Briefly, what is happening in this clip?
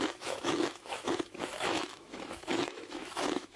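Close-miked biting and chewing of chunks of white, snow-like frosty ice: crisp crunches in quick, uneven succession.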